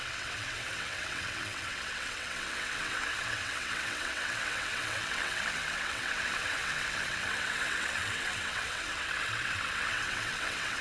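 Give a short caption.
Flex-wing microlight trike's engine and pusher propeller running steadily at low power while the aircraft stands still on the ground.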